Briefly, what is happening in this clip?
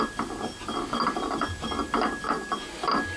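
A hand-turned potter's banding wheel spinning, rattling and clicking as it turns, in several spells with short pauses between, with a thin steady whine under the clicks.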